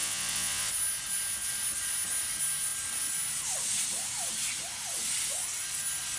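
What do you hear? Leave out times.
CNC plasma cutting torch cutting sheet metal: the plasma arc makes a loud, steady hiss, with a thin high whistle running above it.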